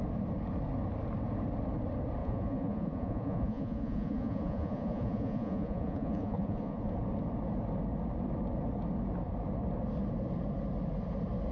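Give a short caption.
Steady, loud rumble of wind buffeting the microphone as the bicycle race goes on, mixed with road noise.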